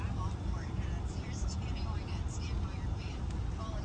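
Steady low rumble of a pickup truck's engine and tyres heard from inside the cab while driving in city traffic.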